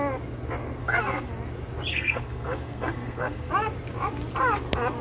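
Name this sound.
puppy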